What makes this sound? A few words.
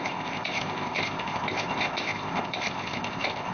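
sawmill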